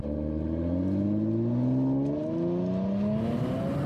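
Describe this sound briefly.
Stock exhaust of a 2022 Infiniti Q50 Red Sport's 3.0-litre twin-turbo V6, revved while parked.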